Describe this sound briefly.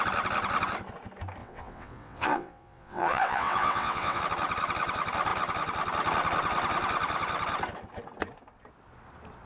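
Riding lawn tractor engine being cranked by its electric starter in three tries.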